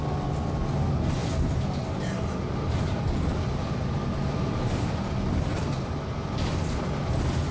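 Cabin of a Gillig Advantage hybrid transit bus under way: a steady low rumble from the drivetrain and road, with the air conditioning running. A few brief rattles from the cabin fittings come through now and then.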